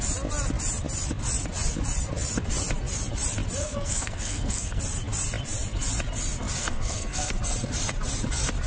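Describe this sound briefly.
Plastic hand balloon pump being worked quickly.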